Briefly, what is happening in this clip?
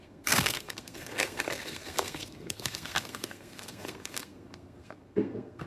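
Cloth and paper rustling and crinkling as a cotton cloth is spread and tucked over a loaf of bread set on paper sheets: a few soft rustles.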